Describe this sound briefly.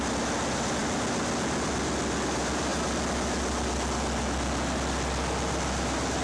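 Loud, steady machinery noise of a ship's engine room: a dense drone with a deep low hum beneath it.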